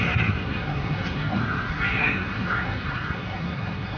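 Crow cawing several times, a few harsh calls that bend downward in pitch: one near the start, then more about two and three seconds in. A single soft thump comes about half a second in.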